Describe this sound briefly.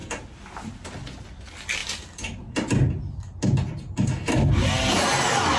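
Clicks and knocks of aluminium box section being handled and fitted into a frame.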